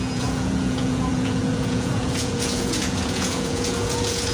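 Convenience-store room tone: a steady electrical hum over low background noise, with faint light taps or steps in the second half.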